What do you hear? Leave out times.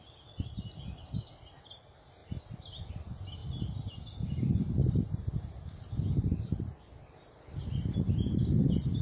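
Small birds chirping and singing throughout.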